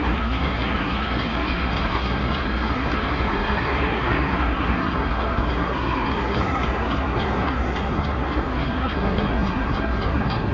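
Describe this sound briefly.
Steady throb of an EMD GP38-2 diesel switcher locomotive's engine running.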